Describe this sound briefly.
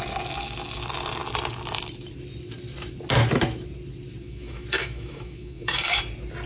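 Liquid poured into a stainless-steel tumbler, with a faint rising tone as it fills.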